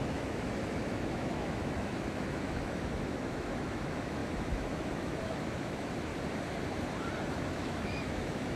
On the coast, Sound of the waves, Very hot weather
Zoom H6+ Rode NT4